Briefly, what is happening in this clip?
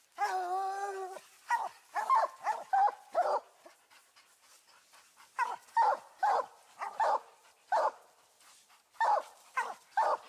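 Coonhounds barking treed at the base of a tree.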